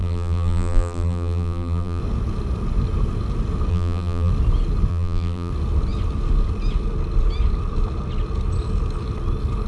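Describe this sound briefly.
Wind rumbling on the microphone of a camera riding along on a moving bicycle, over a steady hum.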